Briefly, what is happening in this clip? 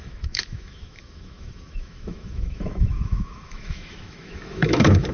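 Knocks and clatter of fishing gear being handled in a small boat: a spinning rod and reel bumping and clicking.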